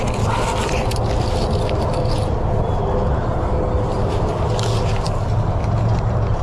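A steady low outdoor rumble with a faint held tone in the middle, broken by a few light knocks of objects being handled.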